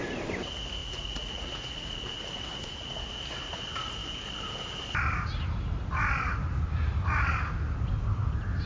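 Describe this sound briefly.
Birds calling in a series of short recordings joined end to end.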